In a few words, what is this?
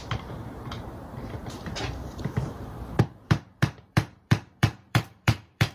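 hammer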